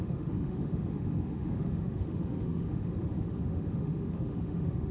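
Steady low rumble inside an airliner's cabin during the descent to land, engine and airflow noise heard from a window seat.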